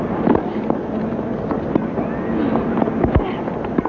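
Tennis rally: irregular sharp pops of racquets striking the ball and the ball bouncing on the court, a second or so apart, then several in quick succession near the end as at a net exchange, over a low murmur of the stadium crowd.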